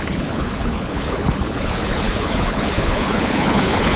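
Mountain stream of snowmelt rushing over rocks in a steady wash, slowly growing a little louder, with a single knock about one and a half seconds in.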